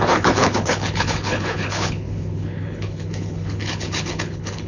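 Knife sawing through the crust of a crusty bread roll, a quick run of rasping crunches for about two seconds, then a few lighter scrapes near the end.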